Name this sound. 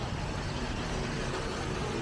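vehicle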